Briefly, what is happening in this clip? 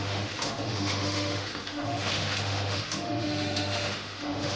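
Hoover Boss 7.5 kg top-loading washing machine agitating a load: water sloshing and churning.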